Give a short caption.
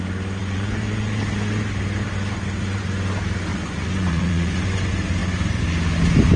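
Land Rover Discovery 2 Td5's five-cylinder turbodiesel running at low speed as it crawls over a rocky track, with tyres crunching on loose stone.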